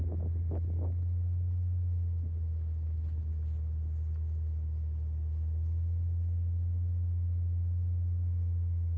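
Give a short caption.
Vehicle engine idling steadily, a loud low hum.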